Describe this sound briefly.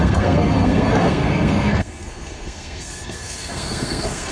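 Moving train's wheels running on the rails, a loud, even rumble heard from on board.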